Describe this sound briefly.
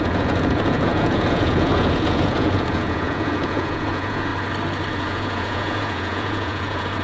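Pillar drill press running steadily, its bit cutting holes through a thin aluminium sheet backed by wood.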